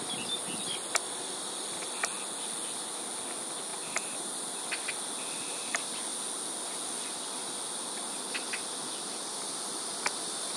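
Steady high-pitched insect drone, with a handful of short sharp ticks and a few brief faint chirps scattered through it.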